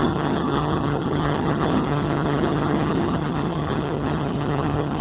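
Subway train running on elevated track, a steady noise that eases slightly.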